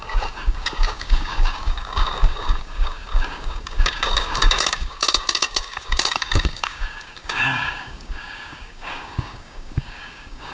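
Tippmann 98 Custom paintball marker, fitted with a response trigger, firing rapid strings of shots in the middle. It is preceded by dull low thumps, which are the player's running footsteps and gear bumping the head-mounted microphone.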